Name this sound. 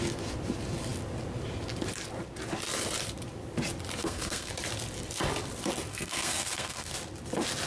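plastic wrap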